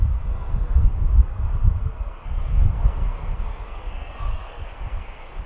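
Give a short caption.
Steam locomotive working hard at a distance.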